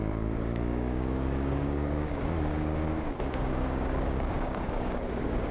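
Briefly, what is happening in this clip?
KTM Duke 390's single-cylinder engine pulling on the road.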